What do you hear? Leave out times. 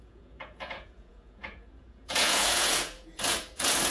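Hand tools working on metal parts.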